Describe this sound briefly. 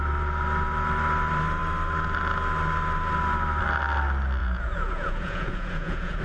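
Electric motor and propeller of an RC Cessna 182 seaplane, heard from a camera on board.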